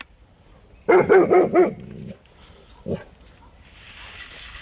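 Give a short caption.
Newfoundland dog barking at a hedgehog.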